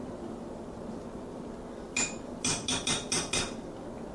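A spatula rapped against the rim of a glass baking dish to knock off cornbread batter: one sharp knock about two seconds in, then a quick run of five knocks, each with a short ring.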